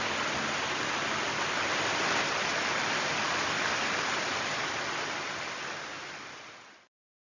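A small waterfall and mountain creek rushing and splashing over rocks, a steady sound of running water that fades out to silence about six and a half seconds in.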